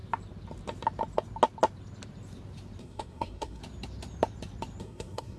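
Wooden pestle pounding chilies into a paste in a mortar: irregular knocks, a few a second, some much louder than others.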